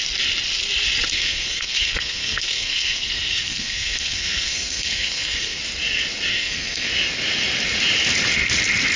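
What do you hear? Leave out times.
Mountain bike riding over a dirt trail strewn with dry leaves: tyres crunching and the bike rattling over the ground.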